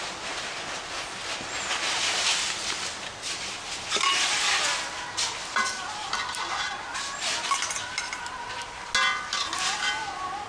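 Bitter gourd and egg fry sizzling in a metal pan while it is stirred and scraped, with sharp ringing clinks of the utensil against the pan, the loudest about nine seconds in.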